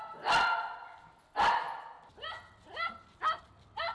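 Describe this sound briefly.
A dog barking: two loud barks.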